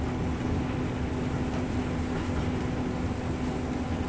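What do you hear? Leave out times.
Tram T8K-503 running along its line: a steady rumble of wheels on rails under a constant hum, with a few clicks and knocks along the way.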